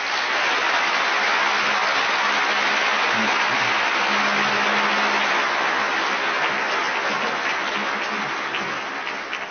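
Large auditorium audience applauding, swelling quickly to full strength and then slowly dying away.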